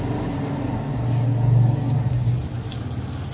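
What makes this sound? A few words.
deep frying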